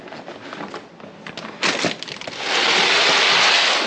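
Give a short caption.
Plastic food packaging and netted sacks being handled, crinkling and rustling with small crackles.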